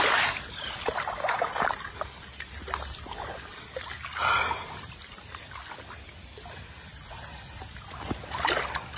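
Water sloshing and splashing in muddy shallows as a large fish is slid back into a river and swims off. There is a loud splash about half a second in and more splashing near the end.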